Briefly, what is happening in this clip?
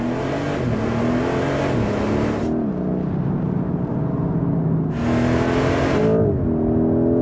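Porsche 911 Carrera GTS flat-six engine accelerating hard, its revs climbing and dropping back through a series of upshifts, in several spliced clips.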